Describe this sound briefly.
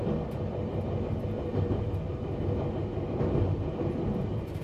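Nagano Electric Railway 1000 series 'Yukemuri' electric train running along the line, heard from inside at the front.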